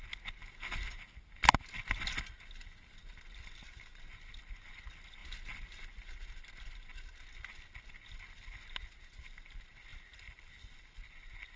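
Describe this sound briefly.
Mountain bike riding fast down a dirt singletrack: wind buffeting the action-camera microphone over the rumble of knobby tyres on dirt and the clatter of the bike.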